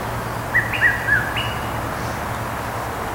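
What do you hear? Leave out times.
Birds calling at dusk.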